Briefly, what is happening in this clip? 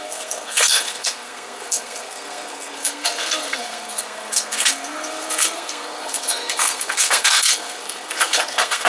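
Scattered light metal clinks and taps as steel tools, a tape measure among them, are handled against a square-tube steel workbench frame while its legs are measured and marked for cutting.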